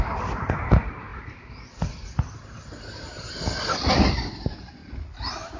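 Electric RC truggy (Team Associated RC8 on a 4S LiPo) driving across grass, its motor whine rising in pitch as it speeds up about four seconds in and dropping near the end. Several sharp pops and knocks are spread through it.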